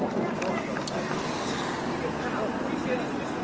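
A team support car driving along the road, its engine and tyre noise steady, over a background murmur of voices.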